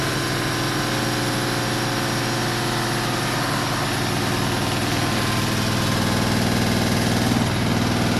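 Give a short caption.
Front-loading washing machines running in a spin cycle: a steady mechanical hum of drum and motor.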